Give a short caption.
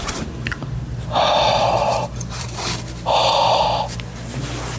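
Clothing fabric rustling and rubbing against the camera's microphone as the camera is handled.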